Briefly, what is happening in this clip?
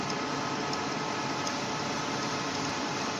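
Metal-turning lathe running under power, spinning a large steel workpiece while the tool is fed in by hand.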